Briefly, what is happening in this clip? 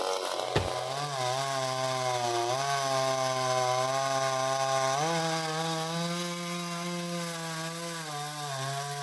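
Two-stroke chainsaw running hard while cutting into a coconut palm trunk, its engine pitch rising and dipping as the chain bites, with steadier spells in between.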